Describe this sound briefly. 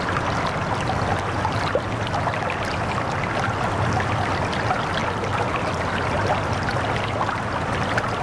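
Steady running water, an even babbling rush like a stream or fountain, with no change throughout.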